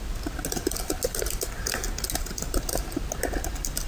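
Computer keyboard being typed on: a quick, irregular run of light key clicks.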